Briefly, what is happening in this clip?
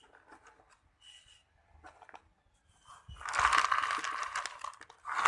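Handling noise from a small plastic pot filled with decorative pebbles: soft crackles and clicks as the stones are pressed and shifted.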